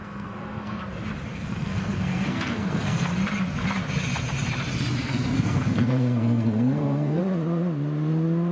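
Rally car engine at full throttle on a gravel stage, getting louder as it approaches over the first few seconds. Later the engine note drops and climbs again through gear changes, then rises steadily near the end.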